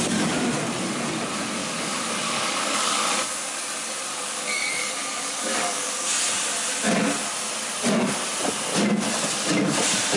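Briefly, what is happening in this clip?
Train running at speed, heard from an open window of a steam-hauled coach as a loud, steady rush.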